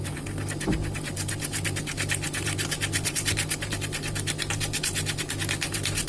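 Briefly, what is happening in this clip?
Rapid, even scratching as gel is scraped out of pieces of aloe vera leaf by gloved hands, over a low steady hum.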